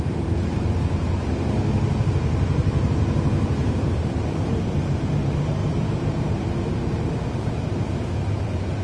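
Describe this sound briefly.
Cummins ISL9 inline-six diesel engine of a NABI 40-SFW transit bus heard from on board, running under load.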